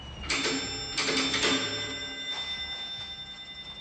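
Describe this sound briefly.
Doorbell chime ringing.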